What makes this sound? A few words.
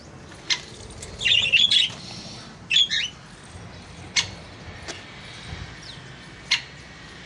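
woodpecker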